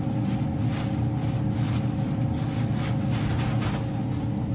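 Steady mechanical hum with a constant tone, under a rushing hiss that swells and fades irregularly.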